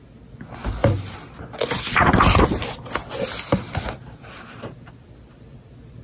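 Paper pages of a book being turned by hand: a single tap about half a second in, then paper rustling with a few clicks for about two seconds.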